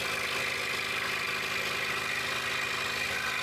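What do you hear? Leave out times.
DeWalt scroll saw running steadily, its reciprocating blade cutting through a wooden puzzle blank as it is fed by hand.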